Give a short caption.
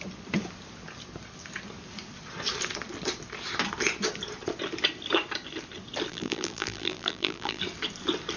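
Close-miked wet chewing and lip smacking of ribeye steak, a fast, irregular run of small mouth clicks.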